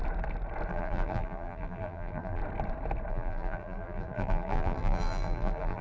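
Bicycle rolling fast over a rough dirt track, with steady rumbling road noise and many small knocks and rattles from the bike, under wind buffeting the microphone. A brief high-pitched sound comes in a little after five seconds.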